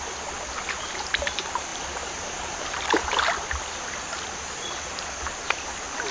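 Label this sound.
water splashing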